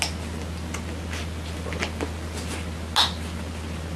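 Small clicks from handling an infant car seat's harness and clips: a few faint ones, then a single sharp click about three seconds in, over a steady low hum.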